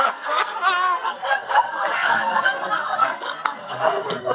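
Several people chuckling and laughing over a background of overlapping talk.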